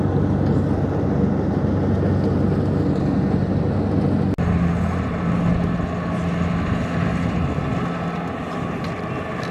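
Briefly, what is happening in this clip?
Kubota DC-70 combine harvester's diesel engine running steadily at close range.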